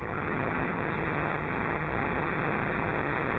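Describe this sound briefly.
Radio receiver static from a transceiver tuned to 27.520 MHz: a steady loud hiss with a low hum.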